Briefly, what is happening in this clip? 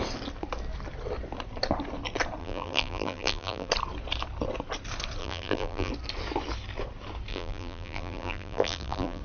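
A man chewing and biting into chicken curry and puri eaten by hand, close to the microphone: a steady run of wet mouth sounds and many small irregular clicks.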